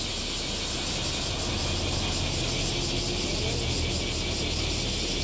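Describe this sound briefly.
Dense chorus of summer cicadas, a loud steady buzzing with a fast pulse, over low road-traffic noise that swells now and then as vehicles pass.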